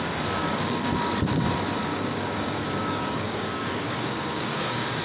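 Emerson heat pump water heating plant running: a steady mechanical drone with a few faint, thin high tones. A couple of low thumps come about one and a half seconds in.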